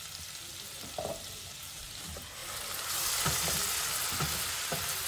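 Garlic sizzling in hot butter in a pan, the sizzle getting louder about two and a half seconds in, with a few light knocks.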